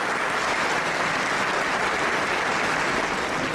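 A large crowd applauding, steady and dense.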